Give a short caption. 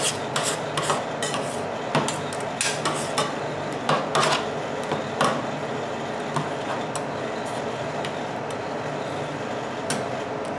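Two metal spatulas chopping and scraping strawberry yogurt ice cream on a frozen steel plate for rolled ice cream.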